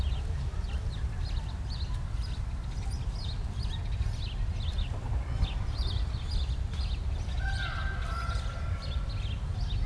Berlin Gropiusstadt - residential area ambience
place revisited, on a sunny early autumn Sunday, kids playing, early afternoon ambience at Gropiushaus
(Sony PCM D50, DPA4060)
28 September 2014, 13:45